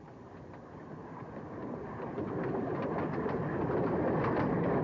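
Streamlined electric streetcar approaching along the rails, its rumble growing steadily louder, with wheels clicking over the track from about halfway in.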